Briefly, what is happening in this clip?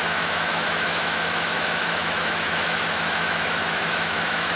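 A fan running steadily: an even whoosh with a faint high whine and a low hum.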